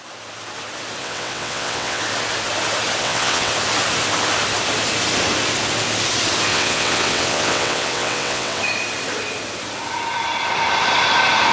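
Steady machinery noise from a concrete roof tile production line, fading in at the start over a low hum. Near the end, several steady whining tones join as the rail-mounted rack transfer car runs along its track.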